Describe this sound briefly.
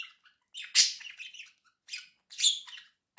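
Pet budgerigar warbling: an irregular running chatter of chirps and squeaks with short pauses, and sharp clicks mixed in.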